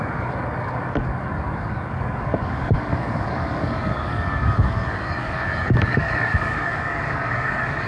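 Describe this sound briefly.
Outdoor background noise: a steady low rumble broken by a handful of sharp knocks at irregular intervals.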